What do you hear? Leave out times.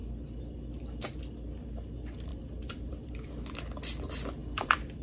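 Boiled crawfish being peeled and eaten: shells cracking and tearing, with quiet chewing and wet squishing. A few sharp cracks are scattered through.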